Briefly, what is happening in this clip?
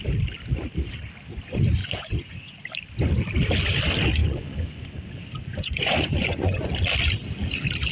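Water splashing and trickling off a fishing net as it is hauled hand over hand out of the river into a small wooden boat, in irregular surges with a few light knocks, over a low rumble of wind on the microphone.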